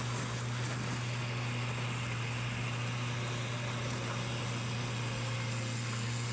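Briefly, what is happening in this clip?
Mudd-Ox tracked amphibious vehicle's engine running under load.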